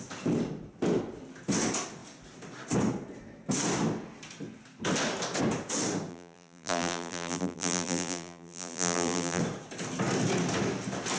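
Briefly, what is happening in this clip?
Drywall being ripped off the wall by hand.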